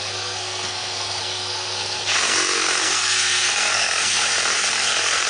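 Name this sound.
reciprocating saw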